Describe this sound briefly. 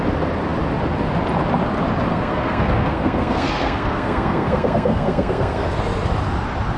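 Steady street traffic noise: vehicles running and passing.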